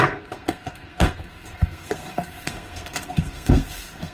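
Cardboard shipping box being handled and opened by hand: several separate knocks and taps of cardboard, the loudest near the end.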